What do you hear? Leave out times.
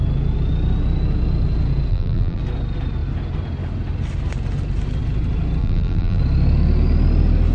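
Thaco Forland truck's diesel engine running under load as the truck, laden with acacia logs, pulls away along a muddy dirt track.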